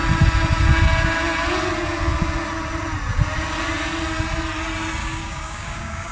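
DJI Mini 2 quadcopter's propellers giving a steady, high buzz as it hovers a few metres up, the pitch wavering for a moment around two to three seconds in, then growing fainter as the drone starts to climb and fly off. Low rumbling bumps sit under it in the first second.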